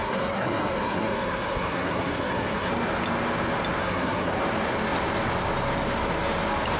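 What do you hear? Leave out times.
Steady background of road traffic noise from the surrounding town.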